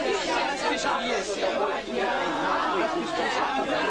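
Several people talking at once, their voices overlapping into steady chatter.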